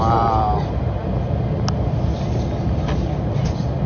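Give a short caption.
A boat's engine rumbling steadily, heard on board, with people talking in the background.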